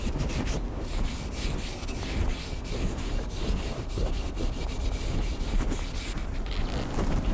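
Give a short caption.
Cotton cloth rubbing linseed oil into a bare wooden hatchet handle: a continuous run of quick, scratchy back-and-forth strokes of fabric on wood.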